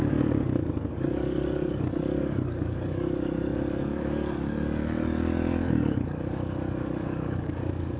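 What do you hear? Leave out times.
Honda CRF230 single-cylinder four-stroke trail-bike engine heard from on the bike, its revs rising and falling as it rides the dirt track.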